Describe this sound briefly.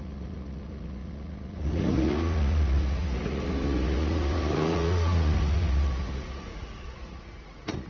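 2013 Ford F-150's 3.5 L twin-turbo EcoBoost V6 exhaust, with a resonator delete and an electric exhaust cutout. It first accelerates past with the cutout open.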